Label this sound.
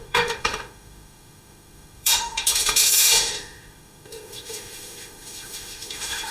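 pouring water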